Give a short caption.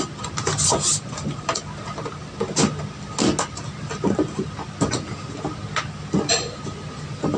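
Irregular light clicks and taps of the thin plastic diffuser and optical sheets being handled and laid back over an LED TV's backlight panel.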